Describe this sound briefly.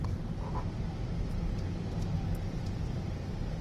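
Steady low rumble of a car's engine and road noise heard inside the cabin while driving slowly in town traffic, with a few faint clicks.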